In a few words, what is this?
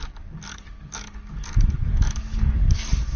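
ratchet wrench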